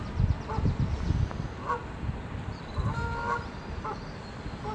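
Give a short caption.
Geese honking over and over in short calls.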